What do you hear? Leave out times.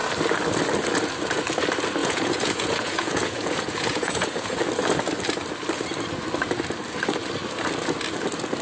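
Riding along a rough, potholed dirt road on a moving vehicle: steady tyre and wind noise with frequent rattles and knocks from the bumpy surface.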